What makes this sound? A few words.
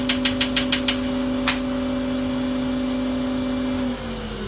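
planer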